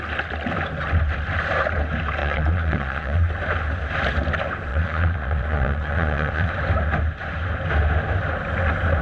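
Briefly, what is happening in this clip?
Strong wind buffeting a deck-mounted camera's microphone and water rushing and splashing along a Laser dinghy's hull as it planes downwind in 22–29 knot winds. The noise is loud and steady, with irregular surges and slaps of spray.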